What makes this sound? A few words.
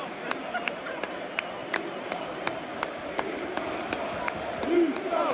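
crowd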